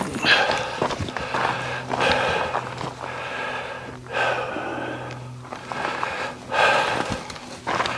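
A person breathing hard close to the microphone, a noisy breath every second or two, while walking over loose rock and gravel with small scuffs and clicks of footsteps.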